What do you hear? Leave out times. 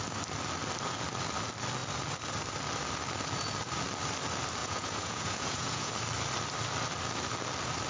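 Heavy rain pouring onto a wet road as a steady, dense hiss, with the low rumble of slow traffic's engines and tyres on the wet surface.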